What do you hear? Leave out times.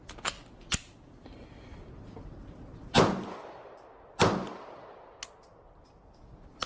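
Gunshots fired singly at irregular intervals, about a dozen loud ones with long echoing tails, and quieter clicks and knocks between them.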